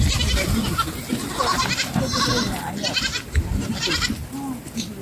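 Goats in a herd bleating, about five calls from different animals over the first four seconds, with a brief low rumble at the very start.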